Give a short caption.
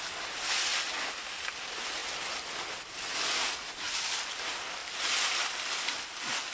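Dry fallen leaves crunching and rustling in irregular bursts as a person crawls on hands and knees through a leaf-filled stone culvert.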